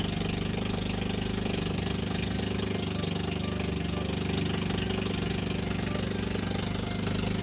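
Small motorboat's engine running at a steady speed while the boat is under way, even in pitch and loudness throughout.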